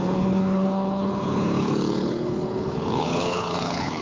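Several motorcycle engines, a sportbike and supermoto dirt bikes, running as a group rides past at close range, their pitch holding and then sliding up and down as riders work the throttle.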